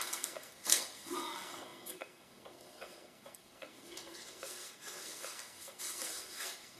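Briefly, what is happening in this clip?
Sheet-metal stove pipe trim ring and adapter being handled and fitted into the pipe opening: irregular metal clicks, taps and scrapes.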